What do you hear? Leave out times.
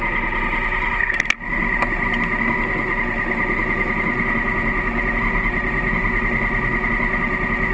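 Honda CRF1000L Africa Twin's parallel-twin engine under way on a dirt track.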